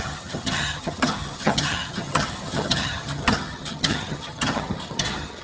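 Steam tank locomotive No. 24, an LSWR O2 class 0-4-4T, moving slowly at close range: regular chuffs with sharp clanks from the wheels and motion, just under two beats a second.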